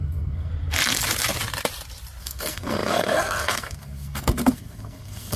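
Irregular sharp snaps and clicks mixed with short rustling, tearing noises, the loudest cluster about a second in and a sharp crack past the middle.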